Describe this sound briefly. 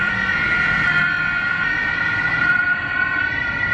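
German two-tone emergency siren (Martinshorn) on a fire-service van, stepping between a high and a low note as it passes.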